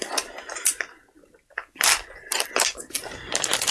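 Hard plastic clicks and crackles as a Mini Brands capsule ball is gripped and twisted open. The loudest snap comes about two seconds in, followed by a quick run of small clicks.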